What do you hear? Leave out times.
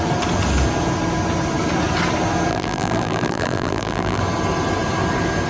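Plastic injection moulding machine running.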